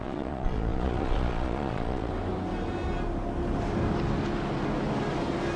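River whitewater at high water rushing and splashing around an inflatable raft, with wind buffeting the microphone.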